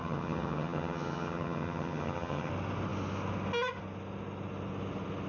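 Tata 14-wheeler truck's diesel engine running steadily under load as the truck pulls away through a turn. A short horn toot about three and a half seconds in.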